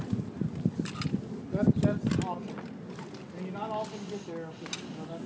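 People talking, with a few brief sharp clicks between the words.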